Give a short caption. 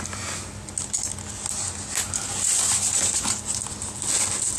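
Cardboard boxes being handled and opened: irregular scraping, rustling and sharp clicks of cardboard flaps and lids, with some tearing of packing tape.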